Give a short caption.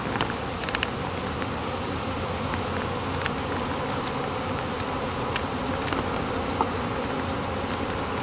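Honeybees buzzing steadily around an opened top bar hive.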